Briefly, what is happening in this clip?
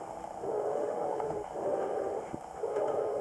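Muffled underwater water noise picked up by a camera held under the surface.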